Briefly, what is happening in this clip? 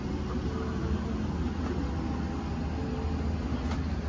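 Steady cabin noise inside a Boeing 777-300ER: a constant, even rush of air and machinery, heaviest in the deep low end.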